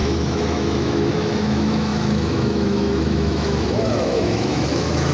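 Monster truck engine running, a steady loud drone that shifts in pitch a little as the truck drives across the arena floor.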